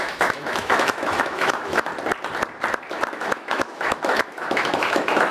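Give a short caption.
A small group of guests applauding.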